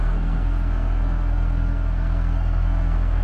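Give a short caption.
Bobcat 943 skid steer loader's diesel engine idling steadily.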